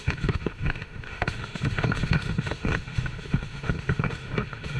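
Irregular knocks and clicks, several a second: footsteps and the rattle of gear on a player moving quickly across a concrete floor.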